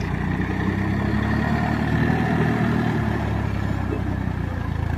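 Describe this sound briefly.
Massey Ferguson 245 DI tractor's three-cylinder diesel engine running steadily under load while its cage wheels churn through a flooded paddy field.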